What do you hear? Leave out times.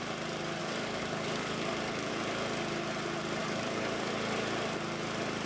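Mountfield rotary lawn mower's four-stroke petrol engine pull-started.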